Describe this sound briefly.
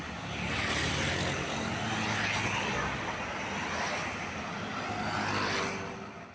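Road traffic passing close by over a steady low engine hum.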